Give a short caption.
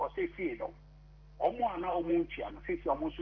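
Speech only: a man talking.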